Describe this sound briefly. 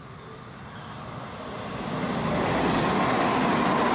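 Hanshin 8000 series electric train running through the station at speed.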